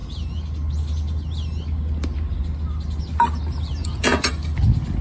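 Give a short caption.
Outdoor background with a steady low hum and small birds chirping a few times.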